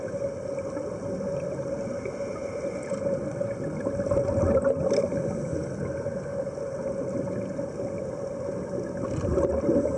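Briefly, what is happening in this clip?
Underwater sound: air bubbling and gurgling from sea-walking diving helmets, over a steady drone. The bubbling swells and fades several times.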